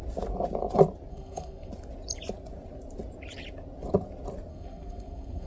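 Birds at a snowy feeding table: a few brief, high chirps over a steady low rumble, with scattered taps and clicks, the loudest about half a second in.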